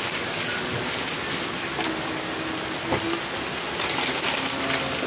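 Curry sauce simmering in an aluminium wok, bubbling with a steady crackle of small pops and spatters as it cooks down toward the oil separating. Faint low held tones in the background, a few times.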